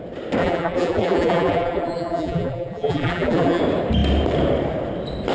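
Squash rally: a squash ball struck by racquets and smacking off the walls in sharp knocks a second or so apart, the loudest and deepest a little past halfway.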